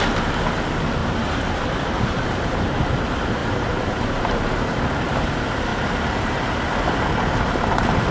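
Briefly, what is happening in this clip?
Steady road and engine noise heard from inside a car driving on a wet road.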